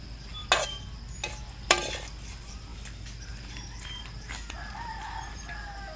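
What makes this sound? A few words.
spatula and wok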